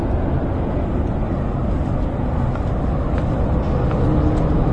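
Steady low rumbling outdoor noise with no clear single source, with a few faint ticks in the second half.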